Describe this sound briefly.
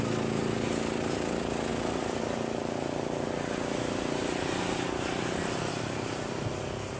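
Engine running with a steady low drone.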